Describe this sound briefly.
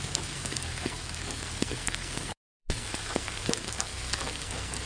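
Steady rain falling on a wet asphalt road and fallen leaves: an even hiss dotted with many separate close drop hits.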